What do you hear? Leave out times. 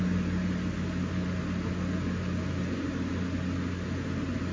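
Steady low machine hum.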